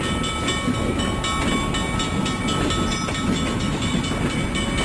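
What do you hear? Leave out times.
EMD NW2 diesel switcher locomotive working a train, its 12-cylinder diesel engine running steadily as cars clatter along the track.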